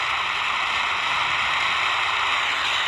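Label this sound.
radio static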